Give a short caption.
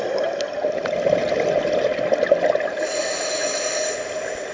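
Scuba regulator breathing heard underwater.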